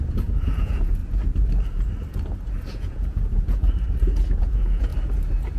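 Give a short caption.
Footsteps walking along a wooden boardwalk, steady footfalls over a low rumble.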